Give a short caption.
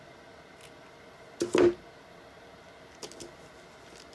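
Craft handling on a work table.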